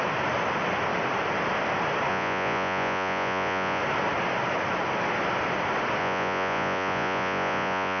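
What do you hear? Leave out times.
Boeing 727 flight-deck noise in cruise: a steady, even rush of air and engine noise, with faint steady tones running under it.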